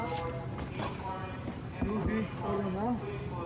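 Men talking, with a thump about one and a half seconds in.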